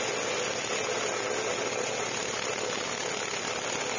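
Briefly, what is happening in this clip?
Small lapidary saw's motor running steadily while a quartz crystal is pressed into the blade.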